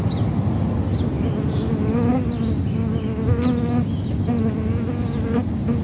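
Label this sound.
insect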